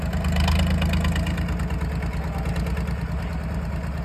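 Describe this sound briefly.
Mahindra 265 DI tractor's three-cylinder diesel engine running and being revved up and down in several loud stretches that start and stop abruptly, with a quieter stretch in between.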